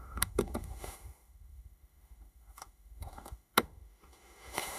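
Sharp clicks and snaps from a Diana 4.5 mm air rifle being handled and fired, with two short loud reports, one right at the start and one near three and a half seconds in, and faint handling noise between.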